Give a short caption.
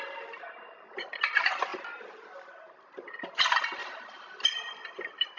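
Lollipops clinking against the stainless-steel buckets of a candy packing machine's feed conveyor.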